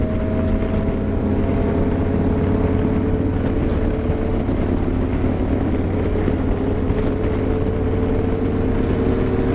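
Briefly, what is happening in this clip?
Cruiser motorcycle engine running steadily at road speed, its pitch drifting slowly up and down with the throttle over a heavy, steady low rumble.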